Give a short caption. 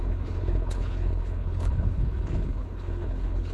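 Party fishing boat's engine running with a steady low drone, with a few sharp clicks and taps scattered over it.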